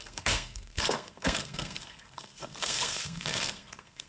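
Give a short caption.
Clear plastic wrap crinkling and rustling in irregular bursts as a cat pushes and claws through it, with the cat biting and chewing a piece of tuna.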